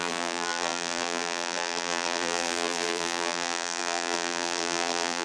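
Small sea waves breaking and washing at the shoreline, with swimmers splashing through the shallows; the wash gets louder about three and a half seconds in.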